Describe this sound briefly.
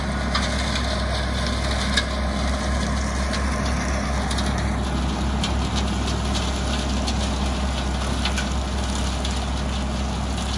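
Compact tractor engine running steadily under load as its rear-mounted rotary cutter (brush hog) mows through brush and saplings, with frequent snapping and crackling of woody stems.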